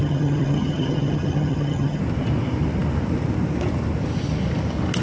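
Steady low rumble of a city street at night, with one sharp click about five seconds in.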